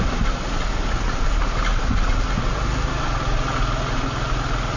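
Small motorcycle engine running at low speed on a rough, stony dirt road, with a few short thumps as the bike jolts over the bumps.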